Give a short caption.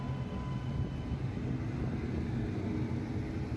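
Rumble and wheel noise of a moving train heard from its open doorway as an oncoming WAP-7 electric locomotive and its train draw near on the next track.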